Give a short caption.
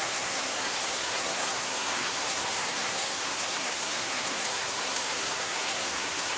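Heavy, torrential rain falling steadily, a dense even hiss with fine scattered drop impacts.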